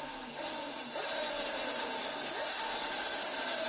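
Razor MX650 electric dirt bike's brushless hub-to-chain drive running with the rear wheel off the ground: a motor whine over the chain and sprockets, rising in pitch about a second in and again near three seconds, then slowly falling. The chain runs under a newly refitted chain tensioner spring, which the owner calls perfect.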